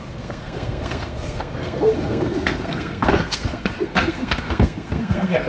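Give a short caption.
People laughing and talking indistinctly, with scattered knocks.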